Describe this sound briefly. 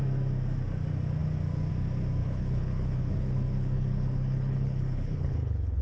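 Polaris RZR High Lifter side-by-side engine running under throttle while driving through snow.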